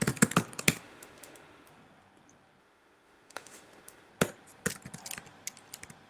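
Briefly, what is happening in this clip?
Typing on a computer keyboard: short bursts of quick keystrokes with pauses between them.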